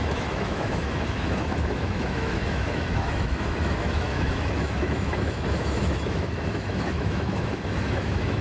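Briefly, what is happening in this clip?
Freight cars of a long mixed freight train rolling past at about 18 mph, steel wheels clacking over the rail joints over a steady rumble.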